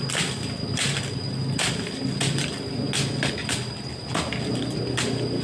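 Irregular sharp snaps and crackles of twigs and dry leaf litter, about nine of them, as a person steps and works through forest undergrowth. Under them runs a steady high-pitched insect note.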